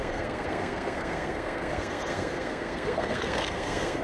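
Steady rushing of a shallow river running over rocks, with a few faint ticks about three seconds in.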